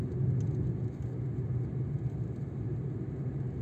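Steady low rumble of a car being driven on an open road, engine and tyre noise heard from inside the cabin.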